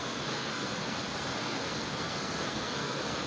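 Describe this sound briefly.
Heavy rain falling steadily in a downpour: an even, unbroken hiss.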